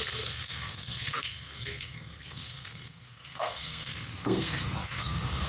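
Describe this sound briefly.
Silicone spatula stirring a thin, hot sauce in a nonstick wok, with the sauce sizzling and a few short knocks of the spatula against the pan.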